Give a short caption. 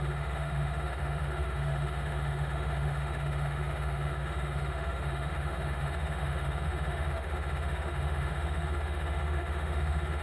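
Victory Cross Country motorcycle's V-twin engine running steadily under way, with road noise.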